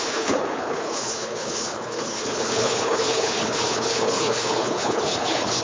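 Cloth rag rubbing wood stain onto pine door molding in repeated wiping strokes, over a steady low hum.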